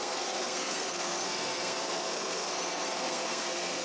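Steady, even fan-like noise with a faint hum, from running machinery in a machine shop.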